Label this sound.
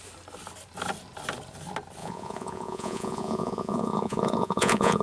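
coolant tank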